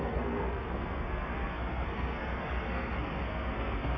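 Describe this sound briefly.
Steady hiss and low rumble of distant road traffic.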